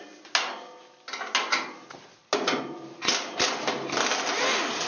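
Several sharp metal clinks and taps of tools on the tractor's front-end steel parts. About two and a half seconds in, a handheld power tool starts and keeps running steadily.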